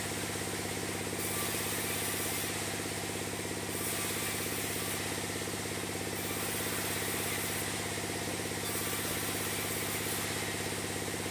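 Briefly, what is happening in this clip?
Band sawmill running steadily while sawing a log into beams: a constant low machine hum.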